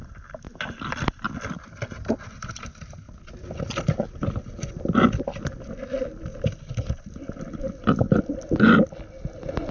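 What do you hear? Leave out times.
Underwater noise picked up through an action-camera housing while a spearfisher swims with a speargun.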